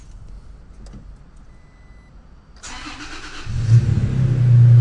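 Toyota Tacoma engine cranked by the starter, catching after about a second, then running steadily. A short faint beep comes a couple of seconds before the start.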